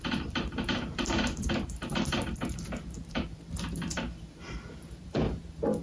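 A tool dabbing and scraping thick texture paste on a stretched canvas: a run of quick, scratchy taps, several a second, then a single louder knock about five seconds in.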